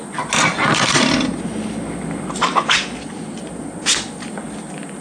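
A 3D-printed plastic adapter being worked onto a motor's casing by hand: a scraping rub about half a second in, then a few sharp clicks and taps.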